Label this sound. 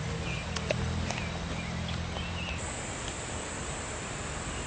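birds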